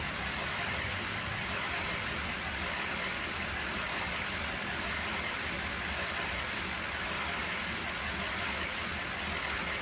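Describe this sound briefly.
Handheld electric power tool running steadily as it cuts into the top of a wooden door frame, a constant whirring hiss with no pauses.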